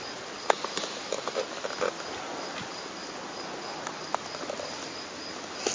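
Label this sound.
insect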